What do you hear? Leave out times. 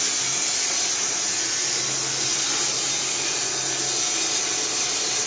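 Carpathian SM 110 manual band sawmill, driven by an 11 kW electric motor, running steadily while its band blade cuts lengthwise through a log as the saw head is pushed along the rails by hand. The sound is a steady machine noise with a strong high hiss.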